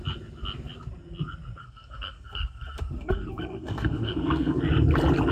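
Frogs calling at night: a faint run of short repeated croaks, about three a second. A low steady hum comes in about three and a half seconds in.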